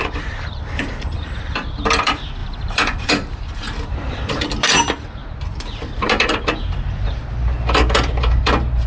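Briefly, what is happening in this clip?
A 13 mm spanner undoing nuts on a tractor bonnet grille: scattered sharp metal clicks and clinks.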